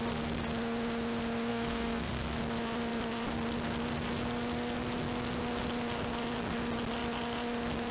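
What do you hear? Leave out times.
Electric motor and propeller of a radio-controlled Tucano model plane whining at one steady pitch, heard from a camera on board the plane, with a steady rush of wind over the microphone.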